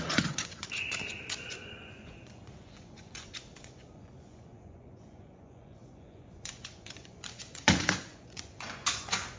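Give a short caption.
A Moluccan cockatoo chewing on and knocking about a plastic toy truck and the furniture. Irregular beak clicks and taps run throughout, with four loud sharp knocks spread across the stretch and a few short high squeaks.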